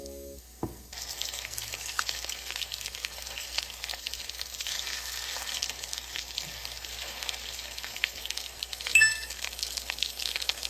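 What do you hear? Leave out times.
Panko-breaded chicken cutlets shallow-frying in oil in a pan: a steady crackling sizzle.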